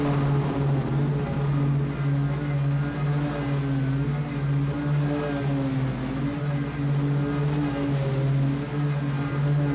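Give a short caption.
Small petrol engine of lawn-care equipment running at a steady speed.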